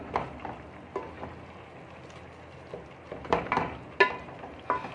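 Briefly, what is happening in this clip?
A wooden spoon stirring chopped turnips and knocking against the side of a metal pot, with a faint sizzle of the pieces frying in oil and spices. The knocks come in irregular clusters, some with a short metallic ring.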